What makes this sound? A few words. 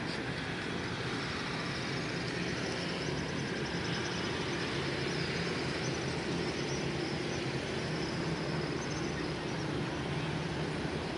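road traffic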